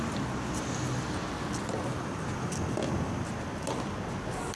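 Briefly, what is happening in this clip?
Soft tennis rally.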